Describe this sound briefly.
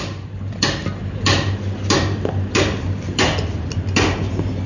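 Hammer blows on a steel truck torque rod, knocking the old bushing out of its eye. A few scattered strikes come first.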